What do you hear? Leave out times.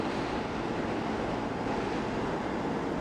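R160 subway train approaching through the tunnel into an underground station: a steady, loud rumble of wheels on rail.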